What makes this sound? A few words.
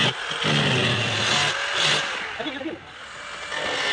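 electric drill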